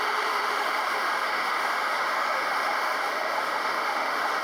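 Steady mechanical hum and hiss with a few faint steady tones, unchanging throughout, cutting off abruptly near the end.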